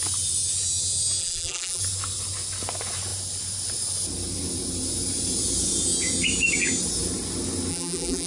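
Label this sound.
insects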